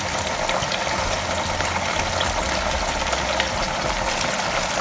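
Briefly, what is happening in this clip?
Hot cooking oil sizzling steadily in a frying pan as tomato purée is added to it and pushed in with a wooden spoon.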